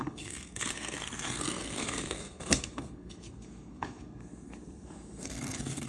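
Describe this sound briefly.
Paper tear-strip seals being ripped off the sides of a cardboard laptop box.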